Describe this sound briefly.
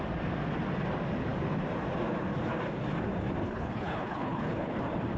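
Jet airliner engines giving a steady, loud roar during a takeoff, mixed with general airport noise.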